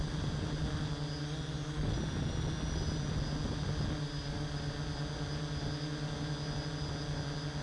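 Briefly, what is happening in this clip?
Hexacopter's six brushless motors and 11-inch propellers droning steadily in flight, heard from the camera mounted on the craft.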